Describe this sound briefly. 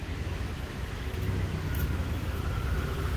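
Steady low rumble of background road traffic.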